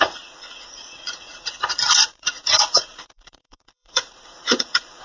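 Sparse, faint metallic clicks and clinks of hand tools and fittings being handled on the tractor's diesel engine, in small clusters, the loudest about one and a half and two and a half seconds in.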